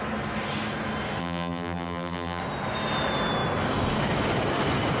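Beriev Be-200's two turbofan engines as the amphibian flies past. A high whine slowly falls in pitch over a steady engine rush, which grows louder toward the end.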